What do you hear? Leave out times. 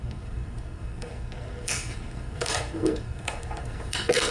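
Scattered sharp clicks and knocks of aviation snips cutting the wires inside a plastic computer-speaker cabinet while the cabinet is handled.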